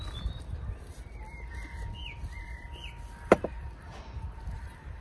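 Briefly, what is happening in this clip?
Birds chirping now and then while a steak is carved with a knife and metal tongs on a wooden cutting board; a single sharp knock.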